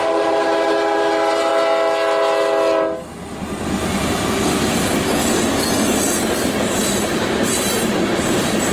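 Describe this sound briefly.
CSX ES40DC freight locomotive's horn sounding for a grade crossing: a short blast.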